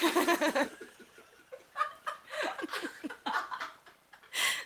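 People laughing. A loud burst of laughter comes at the start, then more bouts of laughing follow, and there is a short breathy burst near the end.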